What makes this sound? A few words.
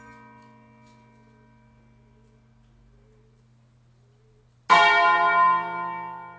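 church bells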